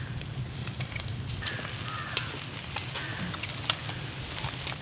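Fire burning under food roasting in a barrel drum oven: scattered crackles and sharp pops over a steady low rumble.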